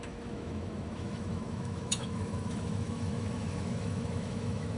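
Pellet grill running with its lid open: a steady hum and rush. A single sharp click comes about two seconds in.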